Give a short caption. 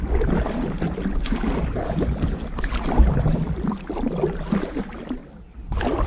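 Kayak being paddled.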